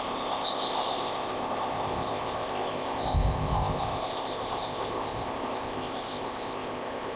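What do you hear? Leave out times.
Steady wind and surf noise on an outdoor nest-camera microphone.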